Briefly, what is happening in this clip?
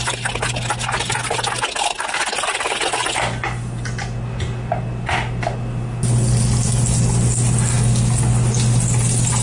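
Waffle batter being mixed in a bowl: a busy run of wet, squishing stirring strokes with small clicks, over a steady low hum.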